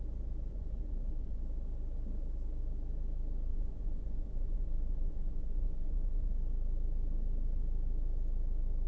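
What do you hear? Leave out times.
Steady low rumble of a car's engine and tyres heard from inside the cabin as it drives slowly along a road.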